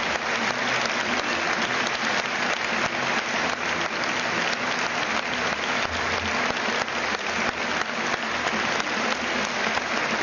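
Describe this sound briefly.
Large audience applauding, a steady, dense clapping that holds at an even level throughout.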